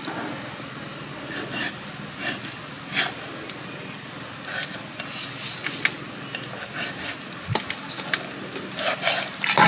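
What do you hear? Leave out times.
Water splashing and dripping in a stainless steel bowl as a whole raw chicken is lifted out and washed in it, with sharp clicks and taps against the bowl.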